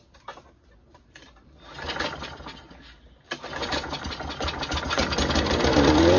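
Craftsman push mower's Kohler 149cc engine pull-started on carb cleaner sprayed into the carburetor. It turns over, fires about three and a half seconds in and runs, speeding up and then starting to slow near the end. It runs only on the sprayed cleaner, which shows it has spark and compression; the owner suspects a dirty carburetor.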